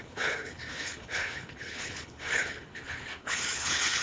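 A man breathing hard while jogging: breathy puffs about once a second, with a longer, louder exhale near the end.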